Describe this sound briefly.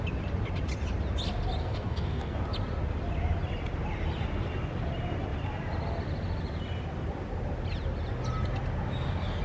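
Brown shrike singing a varied run of short chirps and upswept whistled notes, scattered unevenly, over a steady low background rumble.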